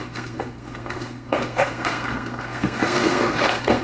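Cardboard box being handled and opened by hand: scattered rustles, scrapes and light taps of the cardboard, with one sharp, loud snap or knock near the end.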